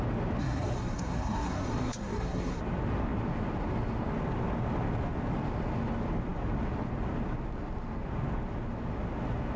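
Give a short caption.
A car driving, heard from inside the cabin: steady engine and tyre rumble on a snow-covered road.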